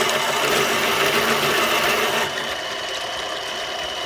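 Harbor Freight Central Machinery mini lathe running steadily while a 23/64-inch twist drill in the tailstock chuck bores into the end of a spinning bolt, with a faint steady high whine. The sound drops a little about two and a half seconds in.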